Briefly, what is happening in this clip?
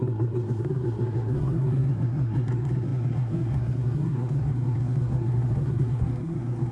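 Ski-Doo Summit 800R snowmobile's two-stroke twin being started on the electric starter.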